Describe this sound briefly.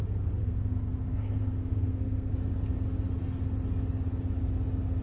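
Low steady rumble of a running vehicle engine.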